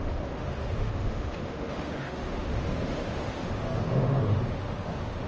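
Surf breaking and wind buffeting the microphone, with the low hum of a boat's twin outboard motors coming up strongly about four seconds in.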